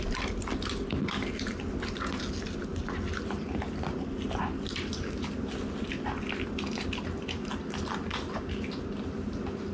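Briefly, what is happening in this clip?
A greyhound chewing and crunching a crispy-edged treat of baked bacon, cream cheese and white bread, with many irregular crunchy clicks throughout. A low steady hum runs underneath.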